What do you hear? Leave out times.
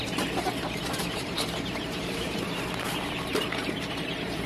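A crowded flock of month-old quail chicks chirping and calling continuously, with a steady low hum underneath and a few sharp taps.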